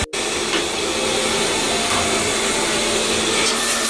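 Robit V7S Pro robot vacuum running with a steady motor hum as it cleans along a carpet edge. The sound drops out completely for a split second just after the start.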